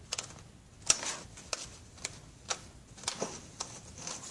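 Hockey trading cards being flicked through one at a time by hand, each card making a short, sharp snap about every half second.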